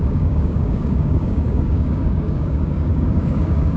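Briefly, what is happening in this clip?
Road and engine noise inside a moving car: a steady low tyre rumble.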